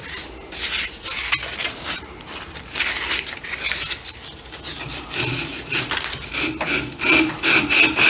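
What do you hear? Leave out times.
Sandpaper on a sanding block rubbed back and forth over the sawn castle-joint slots at the top of a black walnut table leg.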